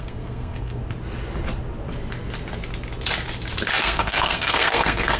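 Plastic foil wrapper of a Panini basketball card pack being torn open and crinkled. It starts about three seconds in, after a few faint clicks.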